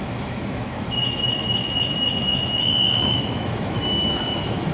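BTS Skytrain door-closing warning tone: a high beeping that starts about a second in, pulsing quickly and then held, breaks off briefly and returns near the end. It sounds over the steady low hum of the train.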